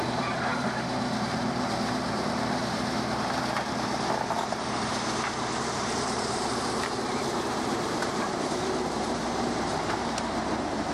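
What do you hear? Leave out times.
Small diesel shunting locomotive running steadily at low speed while moving railway wagons, with the engine's steady hum under the rolling of the stock.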